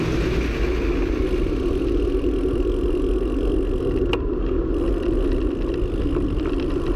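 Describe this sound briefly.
Steady wind rumble on an action camera's microphone with tyre hum from a mountain bike descending fast on asphalt, broken now and then by sharp knocks from bumps and potholes in the road.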